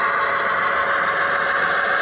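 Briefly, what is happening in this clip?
HO scale model train running along the track, a steady whirr and rattle of its wheels and motor with a constant hum underneath.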